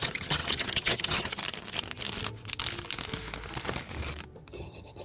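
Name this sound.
wrapper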